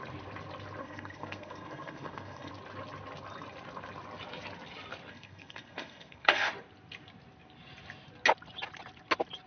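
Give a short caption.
A metal spoon stirring chicken pieces in a steel cooking pot: wet sloshing and squelching, with scattered sharp knocks of the spoon against the pot, over a steady faint hum.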